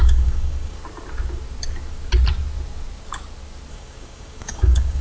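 Scattered, irregular clicks of a computer mouse and keys, with a few dull low thumps.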